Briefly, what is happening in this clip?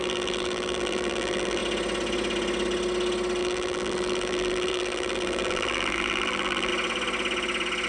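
Scroll saw running steadily, its reciprocating blade cutting through a wooden blank, with a brighter rasping hiss that swells a few times as the blade bites into the wood.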